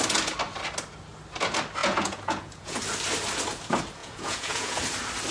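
Rummaging in a cardboard box: a few light knocks and rustles of parts and packing being handled, then a steadier rustling of paper from about two and a half seconds in until near the end.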